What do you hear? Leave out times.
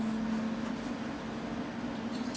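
A steady machine hum with an even whir over it, like a fan or motor running in the workshop.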